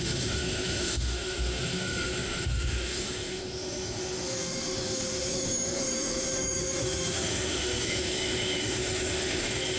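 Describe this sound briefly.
Angle grinder with a cutting disc cutting through a steel motorcycle exhaust muffler, its whine sagging in pitch as the disc bites into the metal and climbing back each time the load eases, several times over.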